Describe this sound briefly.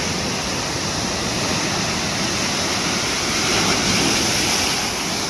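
Sea surf breaking and washing over rocks at the shoreline in a steady rush of foaming water, swelling and easing as each wave comes in.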